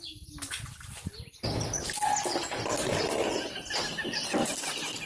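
Water splashing and sloshing at the surface, starting about one and a half seconds in, with birds chirping.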